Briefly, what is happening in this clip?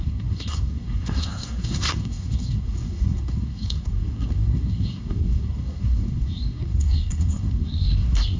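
Cockatiel eating seeds and chopped greens from a bowl: faint, irregular crunching and clicking as it cracks seeds and bites leaves.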